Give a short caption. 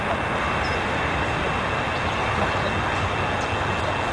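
Steady hiss of background noise with a faint, steady high tone running through it; no distinct sound stands out.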